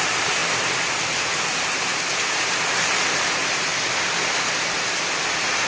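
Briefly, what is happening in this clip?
Heavy rain falling in a steady hiss, with muddy runoff water rushing over a gravel street.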